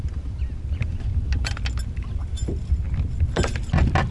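A metal spoon lure and its hook clinking and jingling as they are worked free of a largemouth bass's mouth: a few light clicks, then a louder flurry of clinks near the end, over a steady low rumble.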